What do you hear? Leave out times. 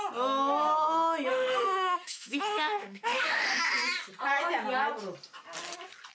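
Newborn baby crying in long, high, wavering wails with short breaks, while water splashes in a small baby bathtub.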